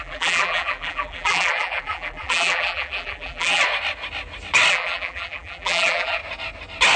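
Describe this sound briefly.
A man imitating a house crow's caw with his voice, calling through cupped hands.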